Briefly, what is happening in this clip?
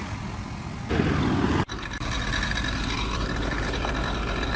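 Shantui crawler bulldozer's diesel engine running steadily under load as it pushes a blade of dirt.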